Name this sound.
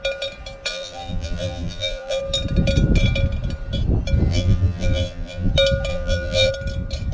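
cowbell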